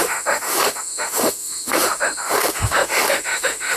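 Border collie mix dog panting close to the microphone, quick rhythmic breaths about three a second.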